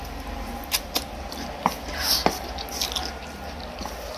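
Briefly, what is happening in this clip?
Close-up eating sounds: chewing noodles, with sharp scattered clicks of chopsticks against a steel plate, over a steady low hum.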